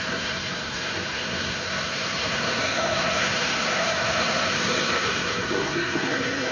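Red Sea ReefBot's motor-driven syringe drawing liquid up, a steady mechanical whine made of several tones. The tones shift about four and a half seconds in, followed by a short falling tone.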